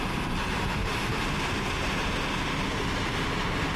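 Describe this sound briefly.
Steady rushing noise of wind and a vehicle heard from inside a car.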